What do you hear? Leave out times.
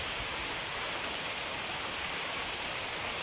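Steady rain falling on banana leaves and open fields, an even hiss of many drops.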